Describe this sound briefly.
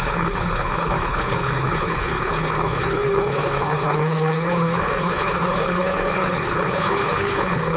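IMCA Sport Mod race car's small-block V8 running hard on a dirt oval.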